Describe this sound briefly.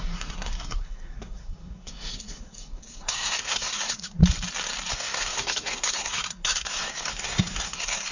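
Hand-cranked coffee grinder grinding coffee beans.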